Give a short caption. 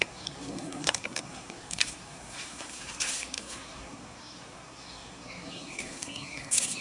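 Clicks and rustles of a plastic power adapter and its cable being handled and unwound.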